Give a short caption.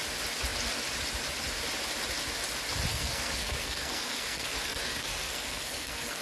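Steady rain falling, with several brief low rumbles rising above it.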